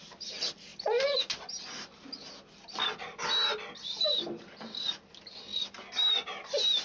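A dog whining and crying in a string of short, high-pitched whimpers that rise and fall.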